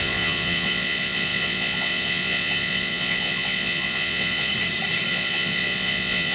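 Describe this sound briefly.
Live-steam model plant (Stuart Twin Victoria engine, HB6 boiler and duplex steam pump) running under steam: a steady hiss with several high ringing tones held through it.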